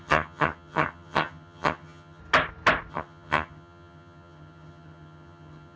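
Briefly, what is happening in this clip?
Heavy chopping strikes on a cutting board.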